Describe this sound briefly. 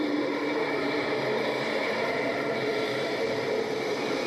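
The routine's soundtrack playing over the hall's speakers: a steady, rumbling, train-like mechanical sound with no clear beat.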